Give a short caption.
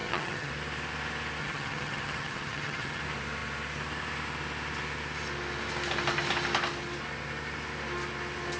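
Caterpillar 307 mini excavator's diesel engine running steadily under hydraulic load while its bucket pushes into a tree.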